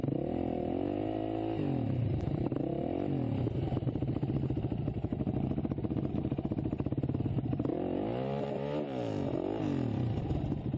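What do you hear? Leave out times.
Off-road dirt bike engine running close by, revving up and down several times in quick swells as it works through rough ground.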